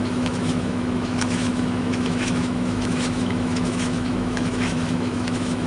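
Light, scattered clicks and slides of stiff game cards being handled and moved from one hand-held stack to another, over a steady low hum.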